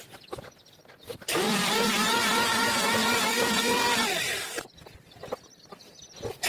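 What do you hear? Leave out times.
Electric hand planer shaving the high spots off a warped toon-wood plank to straighten it, in four passes. Each pass is a motor whine that starts and stops; the first rises in pitch as the motor spins up, and the pitch wavers as the blade bites into the wood.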